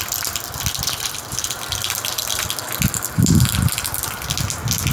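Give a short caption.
Rain falling and dripping, a steady wash with many small taps of drops.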